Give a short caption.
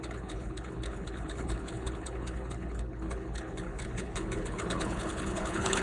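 Long-arm quilting machine stitching through the layers of a quilt: a fast, even run of needle strokes that grows louder and softer by turns as its stitching speed changes.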